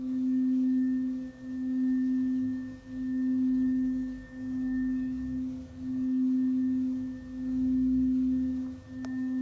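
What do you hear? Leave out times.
Red frosted crystal singing bowl being played by circling a mallet around its rim, ringing one low sustained tone with fainter higher overtones.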